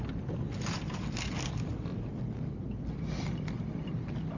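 Steady low wind rumble on an outdoor boat microphone, with a few short scraping, crunching handling noises about a second in and again past three seconds.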